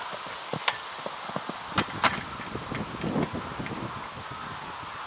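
Steady outdoor hiss with a few sharp knocks, two pairs about a second apart, and a faint distant voice midway.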